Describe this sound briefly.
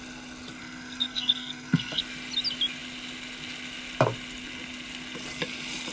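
Chopped onions and spices sizzling in oil in a stainless steel pot while a wooden spoon stirs, scrapes and knocks against the pot; later raw chicken pieces are turned through the mixture. A steady low hum runs underneath throughout.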